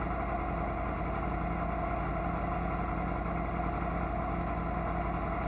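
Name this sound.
motorcycle engine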